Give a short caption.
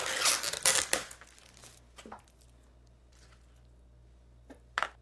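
Plastic film on a supermarket meat tray being cut with a knife and pulled off, crinkling and tearing in two long stretches, with light clicks of the plastic tray.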